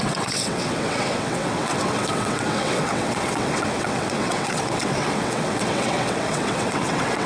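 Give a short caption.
Ground-meat kebab burger patty sizzling and crackling faintly on aluminium foil on a grill, with small ticks throughout.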